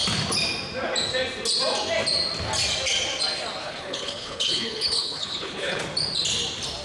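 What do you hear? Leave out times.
Basketball game sounds in an echoing gym: a ball bouncing on the hardwood floor amid the voices and calls of players and spectators.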